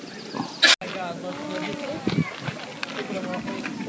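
People's voices talking in the background, with a brief loud rush of noise just before the sound cuts out sharply about a second in, where the footage is edited.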